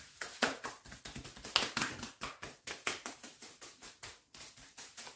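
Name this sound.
hand patting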